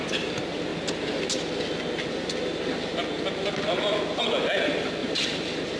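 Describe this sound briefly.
Tennis ball bounced on an indoor hard court between points.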